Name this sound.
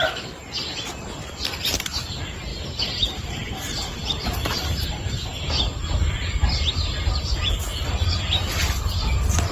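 rooster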